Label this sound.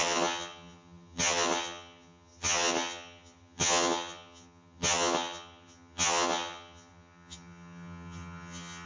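pistol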